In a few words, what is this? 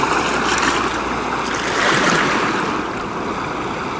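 ocean waves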